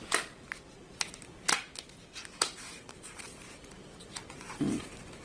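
Eyeshadow palette packaging being handled and opened by hand: a few light, separate clicks and taps with faint rustling.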